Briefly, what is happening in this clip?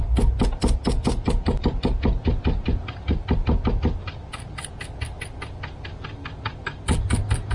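Stiff paint brush dabbing paint onto a wooden plank.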